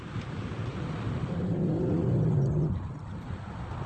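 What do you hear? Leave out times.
Background road traffic.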